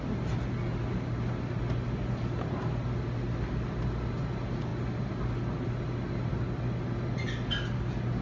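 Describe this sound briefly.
Kitchenware clinking as a dish is plated: a small metal bowl and a ceramic plate knock lightly.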